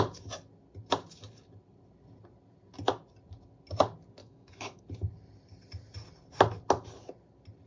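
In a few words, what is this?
kitchen knife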